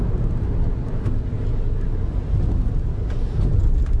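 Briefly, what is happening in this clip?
Car driving, heard from inside the cabin: a steady low rumble of engine and tyres on the road.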